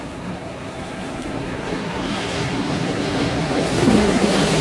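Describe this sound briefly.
Wind buffeting the microphone over water sloshing and lapping in a swimming pool stirred into waves, the noise swelling and easing.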